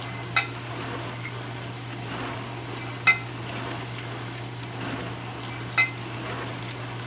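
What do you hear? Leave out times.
Maytag dishwasher running: a steady motor hum under the rush of water spray.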